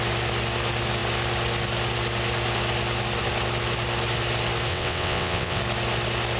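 Powered parachute engine and propeller running steadily at 3500 rpm, the pitch holding constant. The engine is running smoother on a new setting, its cylinders' exhaust gas temperatures now nearly equal.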